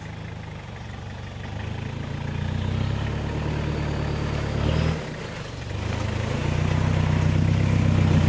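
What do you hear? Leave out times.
Toyota Sport Rider 4x4's engine working and revving as the truck climbs a rutted dirt trail, getting louder as it comes close, with scattered knocks and clunks along the way.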